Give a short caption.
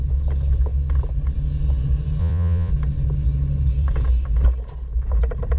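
Volkswagen T3 van's engine running on the move, heard from inside the cab as a steady low rumble, with short rattles and knocks from the cabin throughout.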